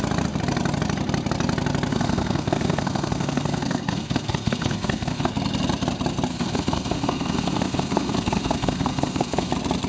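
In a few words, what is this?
motorcycle engine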